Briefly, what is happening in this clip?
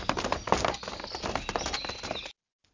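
A group of armoured soldiers moving off in a hurry.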